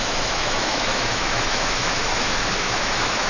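Small creek and waterfall running, a steady, even rush of water.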